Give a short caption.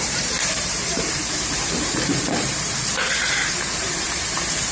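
Vegetables for fried rice sizzling steadily in a hot steel wok.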